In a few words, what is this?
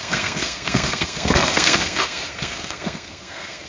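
snow crunching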